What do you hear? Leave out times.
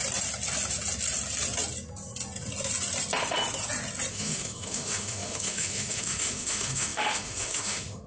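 Wire hand whisk beating batter in a glass bowl: a fast, continuous scraping and clinking of the metal wires against the glass, with a few sharper knocks.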